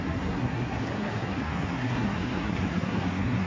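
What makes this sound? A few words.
background noise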